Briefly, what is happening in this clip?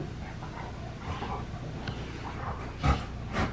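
Two pet dogs playing together on carpet.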